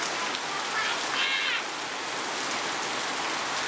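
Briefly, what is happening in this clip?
Heavy rain falling steadily.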